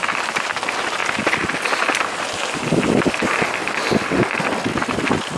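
Mountain bike rolling fast down a dirt trail strewn with dry leaves: a continuous crackle of tyres over leaves and dirt, dense with small clicks and rattles from the bike, with heavier rumbles around the middle.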